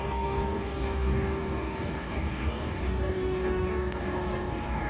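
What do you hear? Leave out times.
Tokyo Metro 16000 series electric train running, heard from inside the car: a steady rumble of wheels on rail.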